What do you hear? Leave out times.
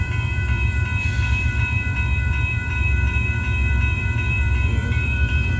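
Railroad grade-crossing warning bell ringing with an even, repeating stroke, over the steady low rumble of a train at the crossing.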